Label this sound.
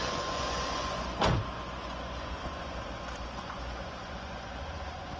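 car engine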